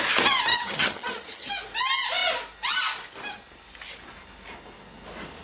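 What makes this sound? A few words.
squeak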